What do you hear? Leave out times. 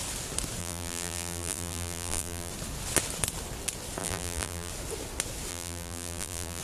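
Wood campfire crackling with irregular sharp pops, over the rustle of a plastic bag being handled and tied.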